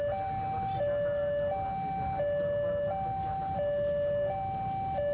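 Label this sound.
crossing alarm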